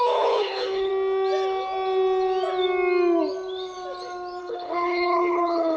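A pack of wolves howling in chorus: several long, overlapping howls, held steady and sliding down in pitch at their ends, with a fresh howl rising about five seconds in.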